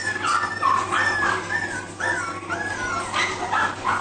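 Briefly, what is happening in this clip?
West Highland White Terrier puppies yipping and whining in short, wavering, high-pitched calls as they play together, with scattered small clicks and knocks.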